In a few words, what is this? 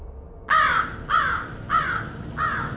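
crow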